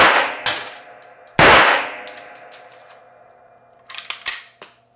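Two unsuppressed pistol shots from a Beretta, about a second and a half apart. Each rings out and dies away over a second or more in the small workshop room. Light metallic clinks follow, and a run of clicks near the end.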